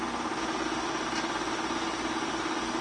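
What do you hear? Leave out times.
Bell & Howell 253-A 8mm film projector running with a steady, even mechanical hum.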